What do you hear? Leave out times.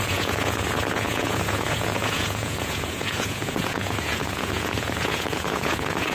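Steady rain falling on an umbrella held overhead: a constant hiss thick with small drop ticks.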